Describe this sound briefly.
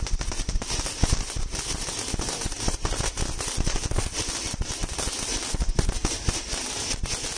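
Minions fountain firework, a long-burning flower-pot type, spraying sparks: a loud steady hiss thick with crackling pops.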